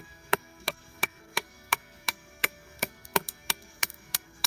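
Wooden baton striking the spine of a Nieto Chamán Bushcraft knife (Sandvik 14C28N steel blade), driving it lengthwise down through a piece of wood: sharp knocks in a steady rhythm, about three a second.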